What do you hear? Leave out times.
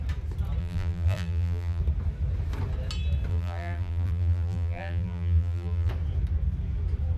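Racing harness buckles and straps clicking and clinking as a driver is strapped into a race car seat during a practice driver change, over a steady low rumble.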